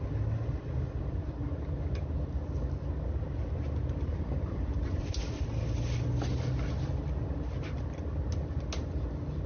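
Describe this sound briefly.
A knife cutting through a large skipjack tuna on a wooden board.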